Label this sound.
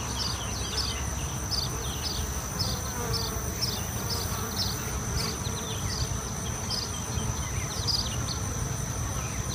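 honey bee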